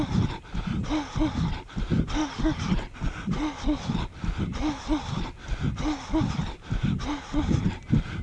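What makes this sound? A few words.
breathing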